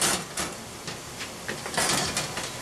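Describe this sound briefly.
Metal side panels of a Lifedoo flat-pack portable grill being handled and slid in their slots: a few sharp clicks.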